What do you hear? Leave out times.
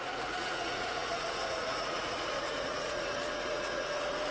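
Off-road 4x4 working hard under load.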